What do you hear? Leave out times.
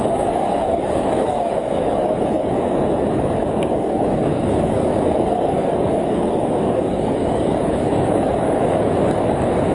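Wind rushing over the microphone of an action camera carried through the air on a tandem paraglider, a loud, steady rumble without breaks.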